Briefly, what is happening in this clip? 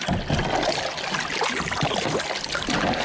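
Double-bladed kayak paddle strokes dipping and splashing into the sea, with water washing along the kayak's hull as it moves.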